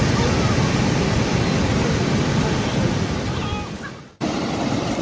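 Steady rush of ocean surf and wind on the microphone. It fades out about four seconds in, drops to silence at an edit, then resumes.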